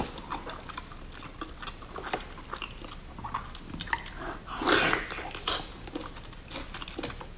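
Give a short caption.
Close-up eating sounds of large sea snails in spicy sauce: chewing, wet sucking and squelching, and small clicks of the shells being handled.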